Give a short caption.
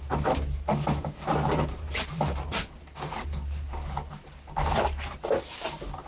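Hands fitting a cut conduit whip into a watertight connector.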